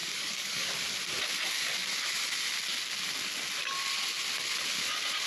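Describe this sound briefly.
Meat patties sizzling on a metal grill grate over a campfire, a steady hiss with scattered crackles and pops from the fire.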